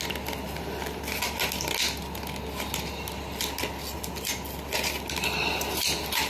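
Cardboard-and-plastic blister pack of a Nivea lip balm being pried and peeled open by hand: irregular clicks, crackles and snaps of stiff card and plastic, the pack being hard to open.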